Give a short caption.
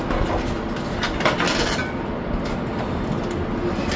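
Light clicks and rattles of hard plastic and metal computer parts being handled in a PC case: three short clatters.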